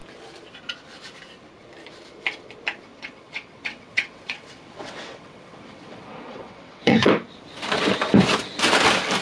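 Light plastic clicks as a vacuum cleaner's dust brush attachment is handled, then a hard clack as it is set down on the table, followed by rustling of packaging.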